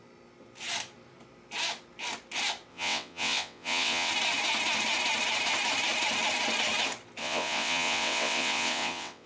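Cordless drill driving screws into cherry wood. It starts with about six short trigger pulses to start the screw, then the motor runs steadily for several seconds, broken twice briefly.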